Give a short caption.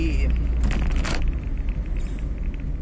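Car cabin noise while driving: a steady low rumble of engine and tyres on the road.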